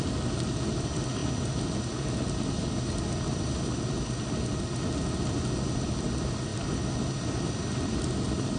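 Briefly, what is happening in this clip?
Helicopter in flight heard from inside the cabin: a steady, loud drone of rotor and turbine engine with a thin steady whine on top.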